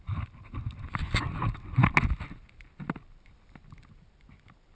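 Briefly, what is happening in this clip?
Swimming splashes and water sloshing around a GoPro in its waterproof housing at the surface, muffled through the housing.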